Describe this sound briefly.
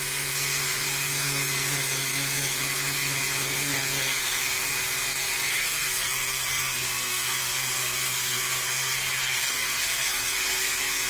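Handheld rotary tool spinning a polishing wheel against a diecast car's metal base, buffing it with metal polish: a steady high motor whine.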